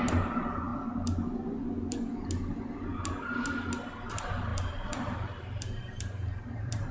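Sharp, irregular clicks, roughly two a second, from the pointing device as letters are hand-drawn stroke by stroke on an on-screen whiteboard. A low hum lies underneath.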